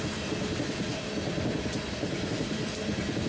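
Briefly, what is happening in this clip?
Loaded coal train's hopper cars rolling past at speed: a steady rumble of steel wheels on the rails.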